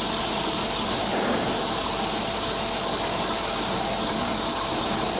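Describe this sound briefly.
Core drill on a Zoro CNC drilling machine cutting a large hole in a metal plate under coolant spray: a loud, steady cutting noise with a high, steady whine over it.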